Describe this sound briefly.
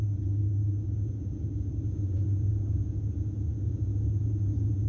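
Airliner cabin noise during the descent to landing: a loud, steady low drone of engines and airflow, with a thin, steady high whine above it.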